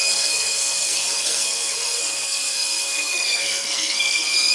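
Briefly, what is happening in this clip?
Axminster AT406SS scroll saw running and cutting a yew panel, with a dust extractor drawing air through the cut. It makes a steady hiss with a faint high whine.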